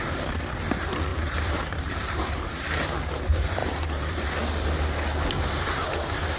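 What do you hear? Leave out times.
Wind buffeting the microphone of a camera carried by a downhill skier, over the hiss of skis sliding on groomed snow.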